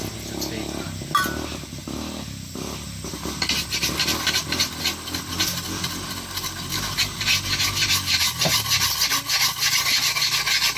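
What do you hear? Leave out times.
Sharpening stone rubbed in quick back-and-forth strokes over the steel blade of a dodos.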